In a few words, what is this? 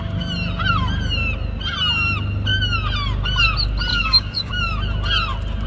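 gull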